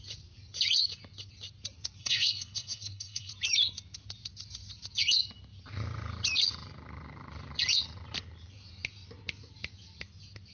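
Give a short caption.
Lovebird calling.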